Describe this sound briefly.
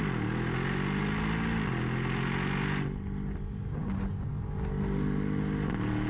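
Aston Martin DBX 707's twin-turbo 4.0-litre V8 coming up in revs and held loud with launch control engaged for a race start.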